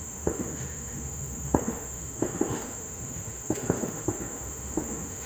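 A steady high-pitched insect drone, typical of crickets, with a handful of soft knocks and rustles scattered through it, from hands handling the chicks on dry leaves and soil.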